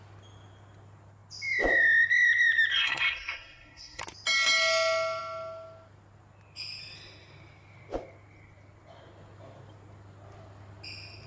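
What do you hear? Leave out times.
Caged poksay Mandarin laughingthrush calling loudly in several bouts of harsh, chattering and whistled notes.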